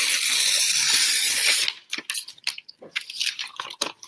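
A sheet of paper being torn by hand in one long rip lasting about two seconds, followed by lighter rustling and crinkling as the paper is handled.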